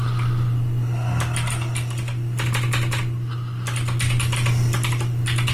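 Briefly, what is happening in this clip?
Typing on a computer keyboard.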